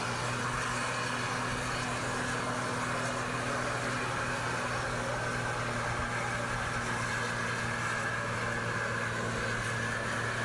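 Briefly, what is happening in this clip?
Road vehicle engines running at a steady, unchanging pitch as a tour coach climbs a steep hill road under load.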